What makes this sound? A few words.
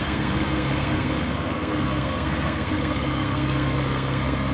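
excavator engine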